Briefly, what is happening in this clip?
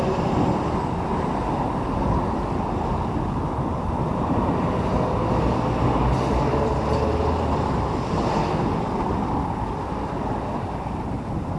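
Road traffic going by.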